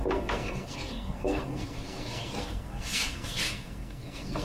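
Marker pen writing on a whiteboard: a string of short, faint strokes as letters are written out.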